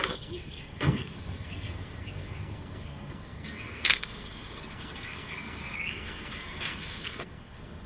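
Outdoor ambience with birds chirping, a dull thump about a second in and a sharp click about four seconds in. The ambience cuts off abruptly shortly before the end.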